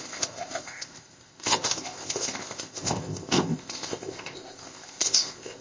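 Domestic high-flying pigeons cooing in a wire-mesh loft, with scattered sharp clicks and wing flaps, one of them about five seconds in.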